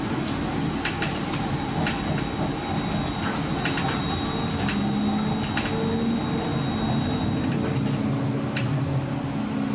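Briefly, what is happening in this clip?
Electric tram running on street track and gathering speed, its running noise growing steadily louder, with a few rising whines from the drive as it accelerates and a steady high whine.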